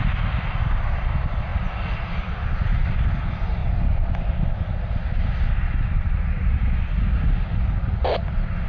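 A Boeing 737 airliner's jet engines running with a steady rushing noise as it rolls along the runway after touchdown.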